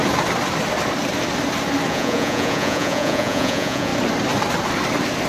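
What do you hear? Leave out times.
Two small cars are driven around the vertical wooden wall of a well-of-death drum. Their engines and tyres make a steady, loud din on the wooden planks.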